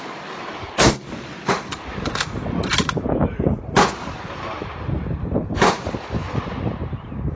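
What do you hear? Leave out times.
Rifle fire on a shooting range: well over a dozen sharp reports at uneven intervals, some in quick clusters, each with a short ringing tail, from several shooters firing at once. Among them are shots from a bolt-action M1903A3 Springfield in .30-06.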